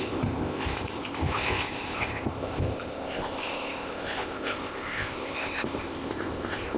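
Light, irregular knocks and taps from the kayak and the angler's handling of the rod and reel, over a steady high hiss.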